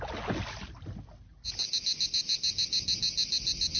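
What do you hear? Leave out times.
Brief, separate swishes of water and wind around a small boat.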